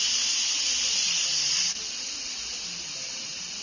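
Instant Pot Duo pressure cooker venting steam through its steam release valve: a loud, steady hiss of a quick pressure release at the end of the cooking cycle, which drops noticeably about two seconds in.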